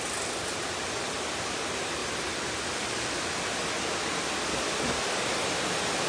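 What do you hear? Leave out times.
Steady rushing noise of a conveyor tunnel car wash heard from inside the car: water spraying and spinning cloth wrap brushes working on the body.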